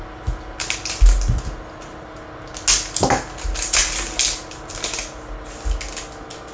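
A foil trading-card pack, a 2022 Rookies and Stars football hobby pack, being crinkled and torn open by hand: a string of sharp crackles and rips, with a few dull knocks of handling.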